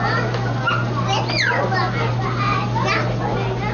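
A toddler's high-pitched babble and short sliding squeals, with the clearest ones about one and a half seconds in, over a steady low hum.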